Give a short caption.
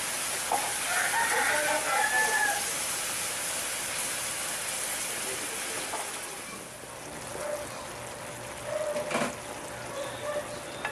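Pork steak slices and garlic sizzling in soy-based sauce in a frying pan.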